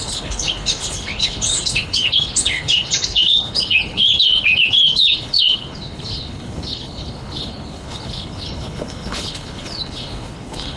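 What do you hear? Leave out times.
Small birds chirping and twittering over a steady outdoor hiss.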